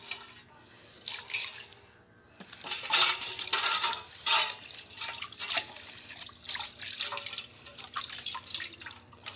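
Water splashing and pouring as brass utensils are rinsed in a brass pot after being scoured with ash, with a few sharp clinks of the metal vessels knocking together.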